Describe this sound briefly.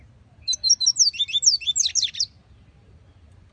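Double-collared seedeater (coleiro) singing.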